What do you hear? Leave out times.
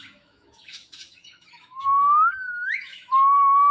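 Indian ringneck parakeet (rose-ringed parakeet) giving about ten short rising whistles, mixed with harsh raspy squawks.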